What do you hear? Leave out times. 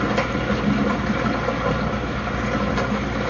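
Aquarium aeration bubbling steadily, a stream of air bubbles rising and breaking at the water surface, over a low steady hum.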